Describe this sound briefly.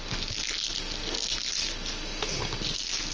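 A cat playing with a small toy on an upholstered chair.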